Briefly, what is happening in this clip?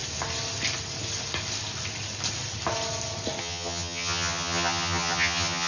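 Sliced shallots, dried red chillies and curry leaves sizzling steadily in hot coconut oil in a steel kadai, with scattered clicks and scrapes as a wooden spatula stirs them against the pan.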